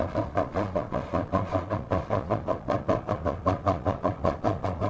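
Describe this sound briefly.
Steam locomotive working steadily.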